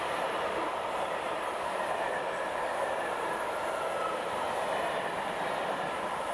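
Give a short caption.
Freight train of covered box wagons rolling past close by: a steady, loud rumble of wheels on rail with faint thin squealing tones above it.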